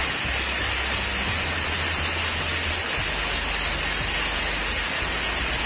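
Handheld angle grinder with an abrasive cutting disc cutting through 2-inch iron pipe: a steady, loud grinding rush of wheel on metal with a thin, high motor whine.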